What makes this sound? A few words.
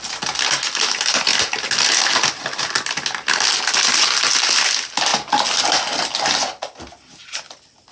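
plastic bag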